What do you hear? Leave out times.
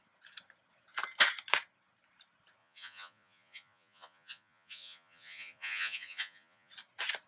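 A deck of oracle cards being handled and dealt out card by card onto a woven cloth: scattered short papery snaps and rustles of card stock, coming and going through the whole stretch.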